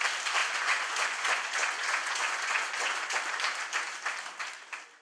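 A crowd applauding, a dense steady patter of many hands clapping that cuts off abruptly near the end.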